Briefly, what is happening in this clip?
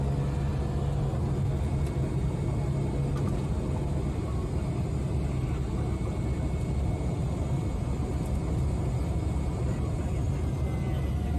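Small propeller aircraft's engine running steadily, a loud low drone heard from inside the passenger cabin.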